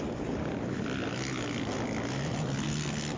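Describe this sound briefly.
Several motocross dirt bike engines racing, revving up and down again and again as the riders accelerate and back off around the track and over the jumps.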